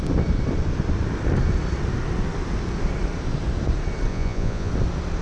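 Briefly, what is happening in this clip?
Street traffic of motorbikes and cars passing on a road below, with wind buffeting the microphone as a steady low rumble.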